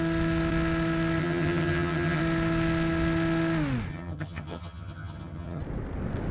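Easystar 2's electric motor and pusher propeller running with a steady whine, then spinning down with a quickly falling pitch about three and a half seconds in as the throttle is cut. After that comes airflow hiss with a few clicks as the plane glides.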